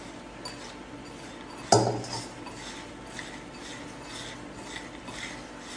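Hand rubbing and mixing red poha flour with ghee in a glass bowl: soft scraping strokes about twice a second. A single sharp clink, as of the steel vessel knocking or being set down, comes a little over one and a half seconds in.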